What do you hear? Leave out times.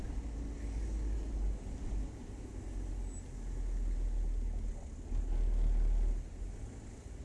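Nissan Patrol engine running at low speed, heard from inside the cabin, with road rumble.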